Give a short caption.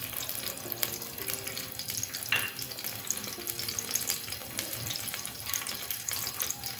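Cooking oil crackling and faintly sizzling as it heats in a metal pot on the stove: a steady fine crackle of tiny pops.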